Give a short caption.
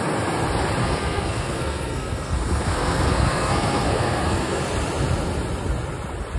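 Small waves washing in and draining back over a fine pebble beach, in slow surges of rushing water.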